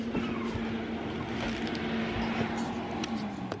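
Battery uplights' cooling fans whirring with a steady hum while the lights charge in their road case, cutting out near the end as the outlet timer switches off the charging power.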